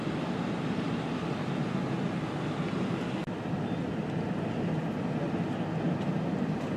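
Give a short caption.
Steady rumble of road and wind noise heard from inside a moving car.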